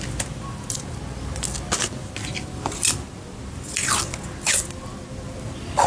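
Decorative sticky tape and a thin plastic cup being handled: a string of short, irregular crinkling crackles, the sharpest about two and a half and four and a half seconds in.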